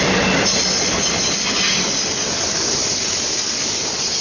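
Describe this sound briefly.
Union Pacific double-stack container train's loaded well cars rolling past on curved track: a steady rumble and clatter of steel wheels on rail.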